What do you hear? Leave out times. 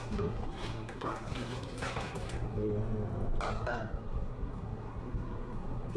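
Bath water splashing and sloshing in a bathtub as a baby slaps at it and water is scooped with a plastic cup, in a string of short splashes.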